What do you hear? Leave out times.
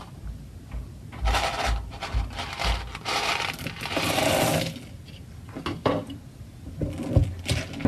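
A wooden stick stirs thick slime in a plastic bowl, scraping against the bowl and squelching.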